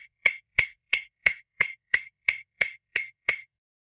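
Clock ticking: a run of eleven identical crisp ticks, about three a second, that stops about three and a half seconds in.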